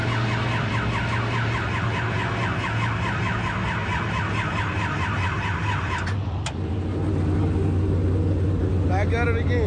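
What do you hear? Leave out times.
Dirt-track crate race car's engine running hard at high revs, heard from inside the cockpit.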